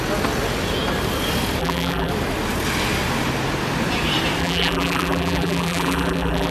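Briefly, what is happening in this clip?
Steady street ambience: road traffic running along with faint background voices.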